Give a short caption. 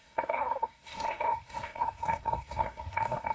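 Stone grinding slab and hand stone (sil-batta) crushing dried red and green chillies.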